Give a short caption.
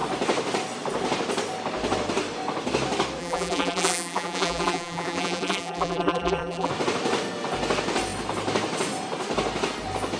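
Japanese level-crossing warning bell ringing in a steady repeating pattern.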